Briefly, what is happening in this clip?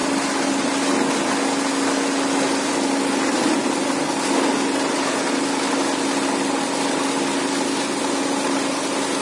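Electric PET bottle grinder running steadily: a constant hum under a loud, even rush of noise from the rotor and cutting chamber.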